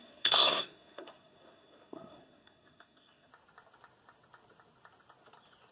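A single sharp metal clink with a brief ringing about half a second in, then soft handling sounds and faint light ticking while the oil pressure sending unit is unscrewed by hand from the engine.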